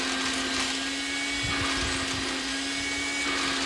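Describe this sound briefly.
Vacuum cleaner running steadily with a constant motor hum, its pitch wavering briefly a few times as the suction load changes.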